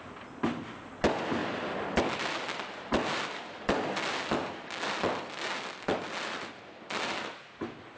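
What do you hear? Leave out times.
Black Cat Thriller firework cake firing its sequence of shots.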